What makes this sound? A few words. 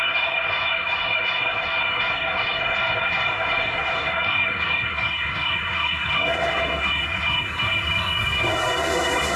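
train horn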